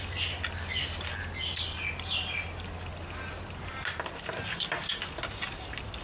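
Small sharp clicks and taps from handling a wireless door chime's push-button unit, with a coin-cell battery pressed into its holder and the circuit board fitted into the plastic case. The loudest clicks come in a quick cluster about four seconds in.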